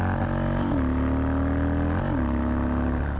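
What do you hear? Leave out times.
Harley-Davidson Dyna V-twin, through a Bassani Road Rage 2-into-1 exhaust, accelerating up through the gears.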